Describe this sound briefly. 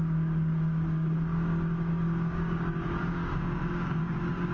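Superclass ski race boat's engine running flat out at racing speed, a loud steady drone.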